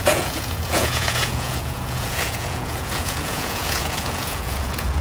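Plastic bubble wrap crinkling and crackling as it is handled and pulled out of a cardboard box, a run of irregular little crackles over a steady low rumble.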